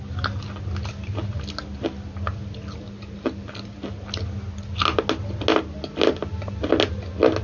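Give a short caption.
Slate chips being bitten and chewed dry in the mouth: a continual run of small, crisp crunches and crackles.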